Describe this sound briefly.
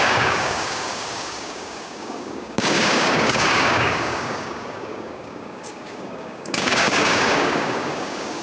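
Aerial firework shells bursting one after another in a professional display: a sharp bang for each.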